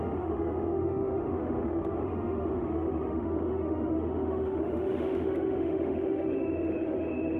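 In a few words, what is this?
combine harvester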